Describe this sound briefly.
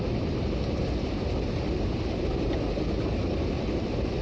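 Steady rain falling: an even, dull hiss with its weight in the low end and a few faint drop ticks.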